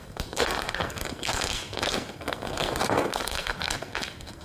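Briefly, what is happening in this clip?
Plastic packaging bags crinkling as they are opened and handled and the contents pulled out, in irregular bursts of rustling.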